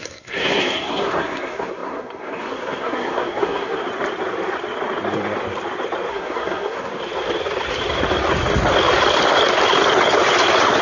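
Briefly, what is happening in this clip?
Electric RC truck driving and spinning donuts on gravel: its motor and drivetrain whine while the tyres scatter loose stones.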